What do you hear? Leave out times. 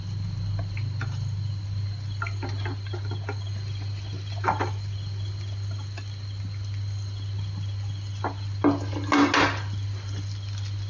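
A spatula clicking and scraping against a wok while fish pieces are stirred.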